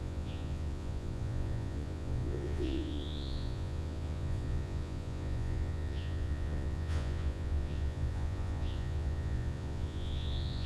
Place du Maréchal Foch, La Rochelle, France - La Rochelle Saturday morning pré-deconfinement?
La Rochelle Saturday morning pré-deconfinement?
it runs this morning at 7 a.m.
4 x DPA 4022 dans 2 x CINELA COSI & rycote ORTF . Mix 2000 AETA . edirol R4pro
France métropolitaine, France, 25 April 2020, 07:10